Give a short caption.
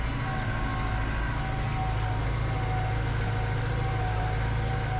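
New Holland TD85 tractor's turbocharged diesel engine running steadily under load while pulling a disc harrow, heard from inside the cab. A steady high turbo whine sits over the low engine hum.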